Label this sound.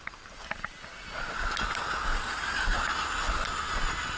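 shotgun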